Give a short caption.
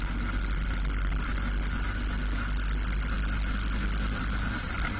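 Racing kart engine at speed, recorded from an onboard camera on the kart.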